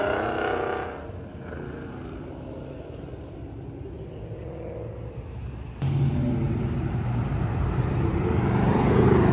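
Car engines running as cars drive past. The first is loud and fades within about a second and a half, leaving a lower rumble. About five and a half seconds in, a louder engine sound starts abruptly and builds toward the end.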